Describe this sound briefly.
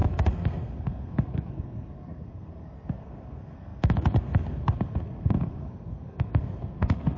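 Aerial fireworks display.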